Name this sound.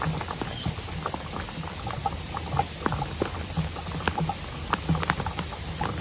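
rain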